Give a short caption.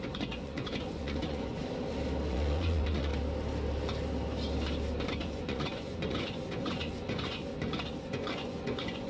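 Egg fried rice sizzling in a wok while a metal ladle scrapes and clanks against the wok in quick, continuous strokes as the rice is stirred and tossed.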